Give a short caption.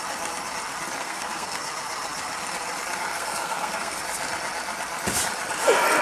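A Boxer puppy playing with a plastic toy ball on a puppy pad: a steady low hiss with faint scattered clicks.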